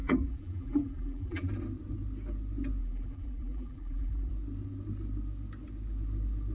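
Outboard motor running steadily, a low rumble with a faint steady whine above it. A few sharp knocks on the boat cut through, the loudest shortly after the start and another about a second in.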